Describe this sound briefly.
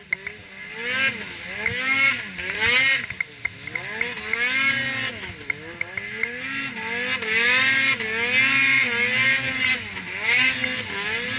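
Ski-Doo Freeride 800 snowmobile's two-stroke engine running at high, steady revs.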